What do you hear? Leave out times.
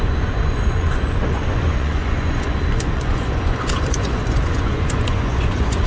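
Steady low outdoor rumble of road traffic.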